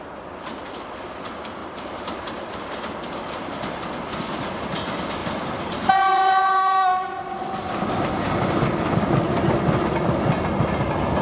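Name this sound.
freight train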